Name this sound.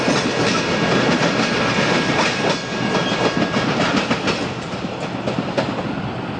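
passenger train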